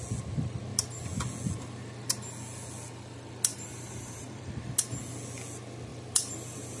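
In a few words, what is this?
fence charger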